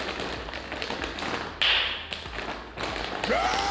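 Crinkly plastic crisp bag crackling as it is pulled open, with one loud sharp tearing pop about two seconds in as the seal gives. Near the end a held pitched tone rises, stays level and falls.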